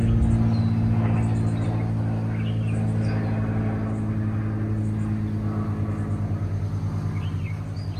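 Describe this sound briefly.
Drone of an aircraft engine passing unseen overhead, a steady hum of several evenly spaced low tones that slowly fades. Birds chirp several times over it.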